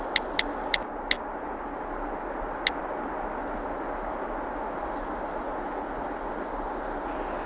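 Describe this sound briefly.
Smartphone touch-keyboard key clicks as a message is typed.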